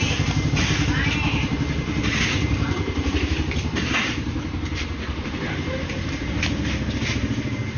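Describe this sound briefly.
Small motorcycle engine running at low revs with a rapid, even putter, fading slowly as it pulls away.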